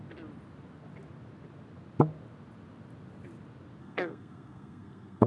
Taylor Creek Park, East York, ON, Canada - Sax with frogs
Went on a late-night walk up to the local creek with the intention of trying to play quiet saxophone sounds along with bullfrogs in a pond beside the recreational trail. Fortunately, I discovered a closer one than my intended destination which suited my purpose equally well. Since it was fairly near a main road bridge that spans the valley there is more traffic noise than I would've liked, but probably not much worse than my original site.
Toronto, Ontario, Canada, 11 July 2019